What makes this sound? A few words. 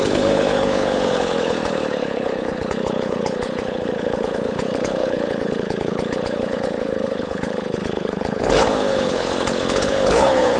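chainsaw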